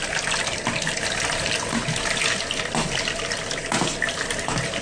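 Blended sambhar trickling and dripping through a metal strainer as a ladle stirs it, with a sharp knock of the ladle against the metal about once a second, five in all.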